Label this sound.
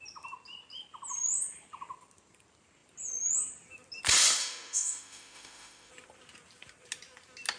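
birds, gunshot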